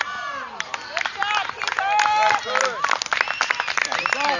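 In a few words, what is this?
voices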